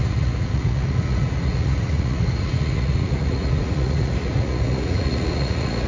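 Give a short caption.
NR class diesel-electric locomotives passing at the head of a steel train.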